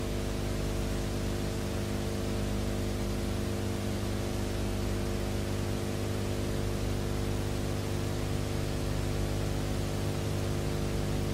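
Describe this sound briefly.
Steady electrical hum with a stack of overtones over constant hiss: tape or transfer noise on a silent film's soundtrack, with no sound of the scene itself.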